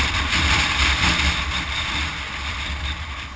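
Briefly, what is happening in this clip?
KTM 400 EXC single-cylinder four-stroke enduro motorcycle running along a rough dirt lane, with wind rushing over the microphone.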